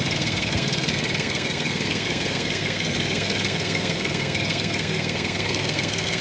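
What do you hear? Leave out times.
Tractor engine idling steadily with an even, rapid knock.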